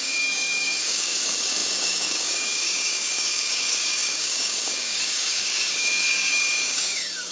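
Angle grinder cutting through a ceramic tile: a steady high whine over gritty cutting noise. Near the end it is switched off and the whine falls away as the disc spins down.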